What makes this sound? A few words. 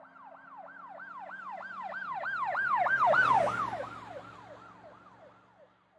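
siren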